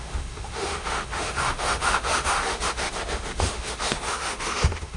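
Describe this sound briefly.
Stiff hand brush scrubbing truck floor carpet in rapid back-and-forth strokes.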